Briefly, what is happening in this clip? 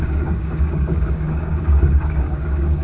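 Wind buffeting the microphone and water rushing along the hull of a Thistle sailing dinghy under way, a steady mix of low rumble and hiss.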